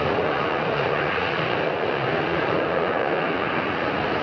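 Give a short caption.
Boeing 777-200ER's twin GE90 jet engines during landing.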